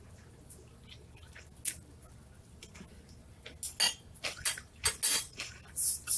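A metal spoon clinking and scraping against a plate while food is scooped up. One light clink comes about two seconds in, then a quick run of sharper clinks around four to five seconds in, and soft hissy scraping near the end.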